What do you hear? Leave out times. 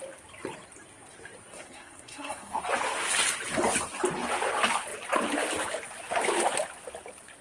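River water splashing and sloshing in repeated bursts, with short quieter pauses, as someone scoops and wades about catching small shrimp.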